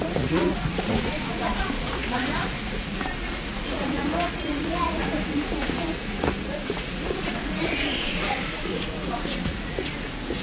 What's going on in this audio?
Shoe Store in Roubaix
A binaural french shoe store ambience. You can hear vendors and customers talking, baby, children, etc.
Recorded with Hooke Verse, binaural bluetooth buds.
Use my files wherever you want and however you want, commercial or not. However, if you want to mention me in your creations, don't hesitate. I will be very happy ! I would also be delighted to hear what you did with my recordings. Thanks !
sneakers, clothing, binaural, shoes, roubaix, selling, store, tennis, shop, shoe, 3d, french, sport